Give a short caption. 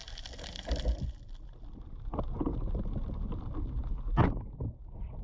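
Water sloshing and gurgling.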